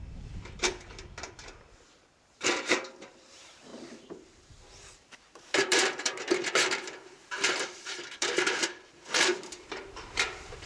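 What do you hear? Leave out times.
Wire mesh grates clinking, rattling and scraping against the rims of galvanized steel buckets as they are fitted in one after another.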